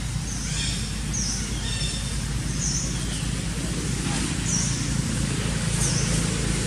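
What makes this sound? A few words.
animal calls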